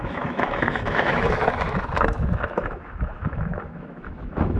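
Mountain bike ridden over rough, rocky ground: an irregular rattle and crackle of tyres on stones, with wind noise on the microphone.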